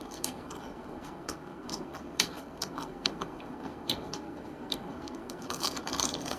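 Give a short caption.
Close-up biting and chewing of crispy fried chicken, the crunchy coating crackling in many small sharp crunches.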